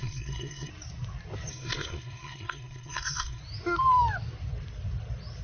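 Outdoor ambience: low wind rumble on the microphone, a steady high-pitched whine, a few small clicks, and one short arching animal call about four seconds in.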